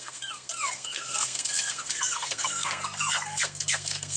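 A litter of Pomeranian puppies whining and squeaking: many short, high, falling squeaks from several pups overlapping, with scattered clicks and scuffles as they move about. A steady low hum comes in about halfway.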